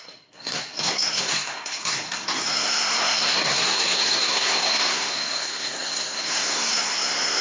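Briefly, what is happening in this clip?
Plastic toy dominoes toppling in long chains and tumbling onto a wooden floor: a dense, continuous clatter of many small plastic pieces.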